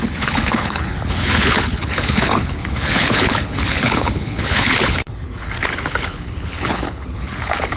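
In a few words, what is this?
ice sloshing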